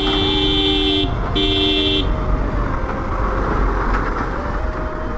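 A vehicle horn honks twice, a blast of about a second followed by a shorter one, over steady road and engine noise.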